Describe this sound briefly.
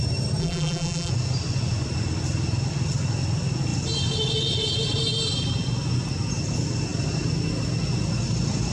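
A steady low rumble of outdoor background noise.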